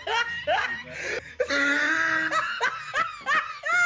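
A child giggling in quick, high-pitched bursts, ending in a short, high squeal near the end.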